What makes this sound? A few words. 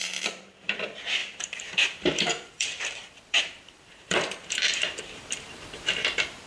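MIG welder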